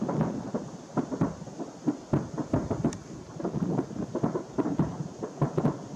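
Aerial firework shells bursting in a dense, irregular barrage of overlapping booms and cracks, several every second.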